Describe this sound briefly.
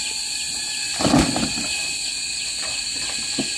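Insects chirring steadily in several high, unbroken tones. Sharp knocks and taps come now and then.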